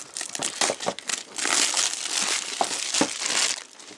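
Thin plastic shrink wrap being torn and peeled off a cardboard product box, crinkling and crackling, with a dense burst of crinkling that stops about three and a half seconds in.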